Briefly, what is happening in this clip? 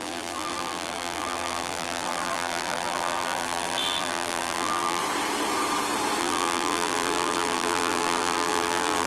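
Mercedes-Benz coach's diesel engine running loud and steady as the coach rounds a hairpin bend.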